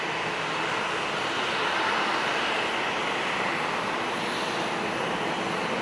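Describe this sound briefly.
Jet airliner engines running: a steady rushing noise with no breaks or sudden events.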